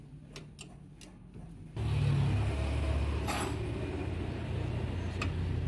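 A few light clicks and taps as hands work a metal AC pipe clip in an engine bay. About two seconds in, a low, steady engine-like hum starts abruptly, with a sharp click or two over it, and fades near the end.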